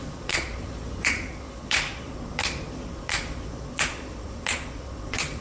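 Finger snaps keeping a steady beat, about ten evenly spaced snaps, a little under one a second, as a pulse for reading a rhythm aloud.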